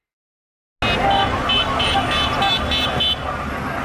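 Silence for the first second, then busy street traffic cuts in: running car engines, a car horn tooting over and over in short blasts, and the chatter of people.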